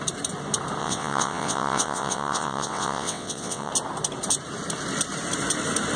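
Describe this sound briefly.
Steady engine and running noise of vehicles on the move: a diesel locomotive rolling alongside a pacing car, its sound blended with the car's road noise.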